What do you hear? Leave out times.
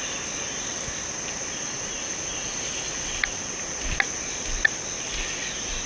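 Steady, high-pitched drone of woodland insects.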